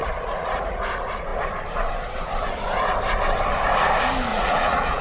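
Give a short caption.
Turbine engine (EvoJet 220) of a BVM Renegade RC jet running in flight.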